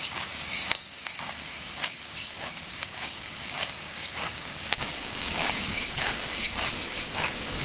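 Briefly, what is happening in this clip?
Chopped ingredients sizzling as they fry in a stainless steel pot.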